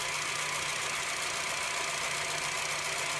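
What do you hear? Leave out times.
2013 Honda Fit's four-cylinder engine idling steadily, warming up so that air bleeds out of the freshly refilled cooling system.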